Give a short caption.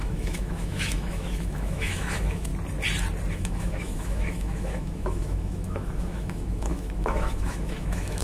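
Wooden spatula stirring and scraping thickening semolina sheera in a non-stick pan as it cooks down in ghee, in soft irregular strokes and a few sharper clicks over a steady low hum.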